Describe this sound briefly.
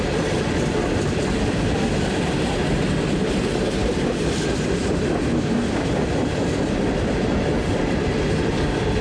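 Freight train rolling past, its cars' wheels clattering steadily over the rail joints in a continuous loud rumble.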